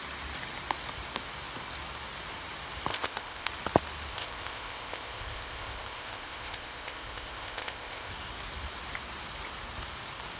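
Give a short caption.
Steady rain, an even hiss with scattered sharper drop taps.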